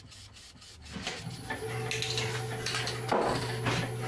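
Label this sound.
wood lathe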